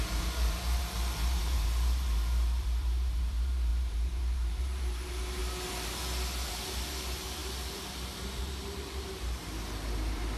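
Two coupled Class 172 Turbostar diesel multiple units departing from the platform. Their underfloor diesel engines run under power with a loud, steady low drone as the carriages move past.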